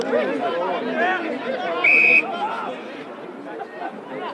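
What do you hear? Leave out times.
Spectators and players talking and calling out over one another at a football ground.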